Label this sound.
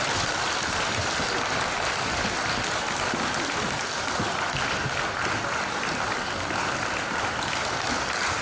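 applause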